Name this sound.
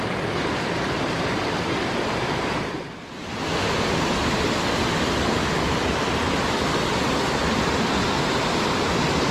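stream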